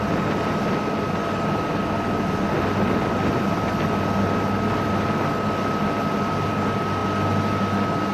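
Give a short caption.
AH-1Z Viper attack helicopter's twin turboshaft engines and four-blade rotor running up close, with a steady high whine over the rotor noise.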